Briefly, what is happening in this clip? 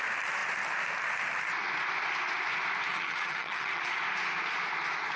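Deputies applauding in the chamber after a speech.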